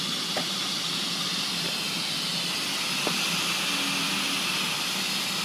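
Steady hiss of air flowing through a premature baby's nasal CPAP breathing support.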